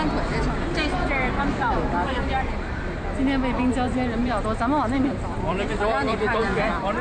Sun Yat-sen Memorial Hall, Taipei City - Tour groups and tourists